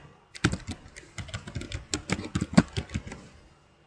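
Computer keyboard typing: a single keystroke at the start, then a quick, uneven run of keystrokes that stops a little past three seconds in.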